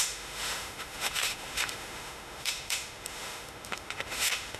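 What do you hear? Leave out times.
Kel-Tec CP33 .22 LR pistol firing about nine single shots at an irregular pace, two of them in quick pairs.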